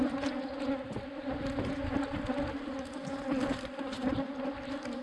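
Many Africanized honey bees buzzing around an open hive in a steady, dense drone.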